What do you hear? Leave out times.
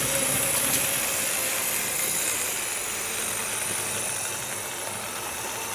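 HO-scale BR 78 tank locomotive model running on track under analog control: a steady whirr of the small electric motor, gearing and wheels on the rails.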